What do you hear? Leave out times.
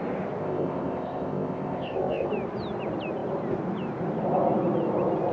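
Small birds chirping, with many short high chirps scattered throughout, over a faint steady outdoor background noise.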